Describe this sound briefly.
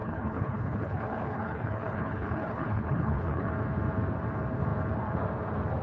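Riding noise from a bicycle on city asphalt: rumble from the tyres and wind on the microphone.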